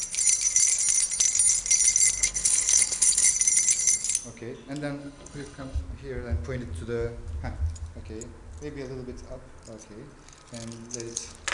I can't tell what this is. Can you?
Sound effects > Objects / House appliances
Raw recording of a keychain rattles, shakes, drops, and grabs on a table, inside a classroom. Recording was done through Roland R26 recording device, using an AKG P220 large diaphragm condenser microphone.
shake, drop, grab